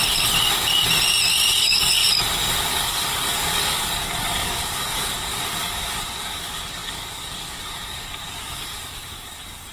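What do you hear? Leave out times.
Motorcycle riding along a road: engine and wind noise on the bike-mounted camera's microphone, with on-and-off high-pitched squeals through the first two-thirds.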